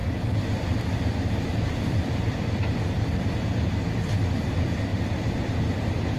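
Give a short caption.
Tugboat's diesel engines running in a steady low drone as it manoeuvres a loaded barge in to berth, with a faint steady whine above it.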